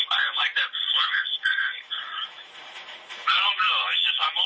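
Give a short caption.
Speech only: a voice talking in phrases with short pauses, sounding thin and tinny as if over a phone line.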